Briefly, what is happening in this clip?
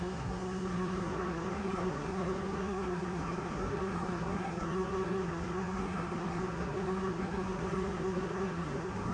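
Boat engine running under way across calm water.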